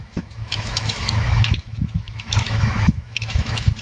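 A small precision screwdriver unscrewing the tiny back screws of a Samsung GT-E1195 flip phone: quick clicks and two spells of scraping as the bit turns in the screw heads, with dull knocks from the phone being handled.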